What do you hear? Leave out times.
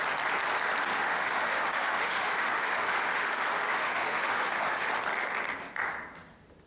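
Audience applauding.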